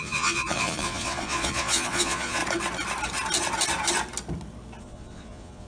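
Wire whisk beating milk and cream in a metal saucepan, its tines rattling and scraping against the pan with many sharp clicks, then stopping about three and a half seconds in.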